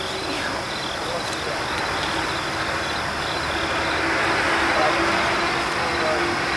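Insects chirping in an even, repeating pulse over a steady outdoor hiss.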